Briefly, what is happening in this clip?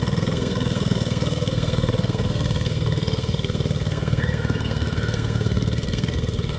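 Walk-behind hand tractor engine running steadily while plowing a rice paddy.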